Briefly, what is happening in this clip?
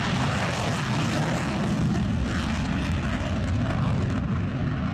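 Panavia Tornado taking off on full afterburner: its two RB199 turbofans run loud and steady as it accelerates down the runway and climbs away.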